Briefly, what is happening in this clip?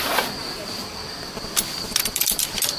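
Metal poles of a folding camp furniture frame clicking and clattering as the folded legs are handled and opened out.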